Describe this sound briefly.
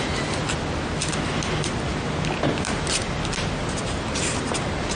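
A 15 cm square of origami paper being folded and creased by hand: soft rustling with sharp crinkles and crease clicks at irregular intervals.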